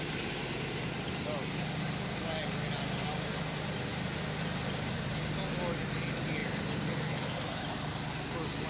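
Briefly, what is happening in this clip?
Toro ProCore 648 greens aerifier running while aerifying a green: its engine and tine drive are loud and steady, with a fast, even pulsing.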